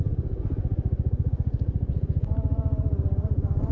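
Motorcycle engine running at low revs with a fast, even pulse as the bike rides along a dirt track.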